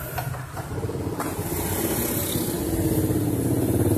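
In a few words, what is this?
motorcycle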